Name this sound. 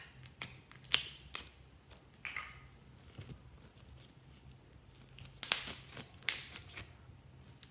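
jelly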